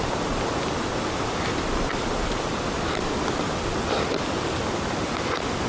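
A knife blade cutting the inflexible parts off a piece of horse's hoof fungus (Fomes fomentarius): five crisp snicks, roughly a second apart, the last two close together.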